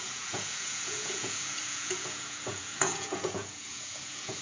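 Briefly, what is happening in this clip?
Wild mushrooms frying in masala in a pan, sizzling steadily, while a spatula stirs and scrapes through them.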